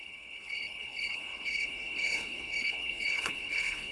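Crickets chirping: a steady high trill with a regular chirp repeating about twice a second.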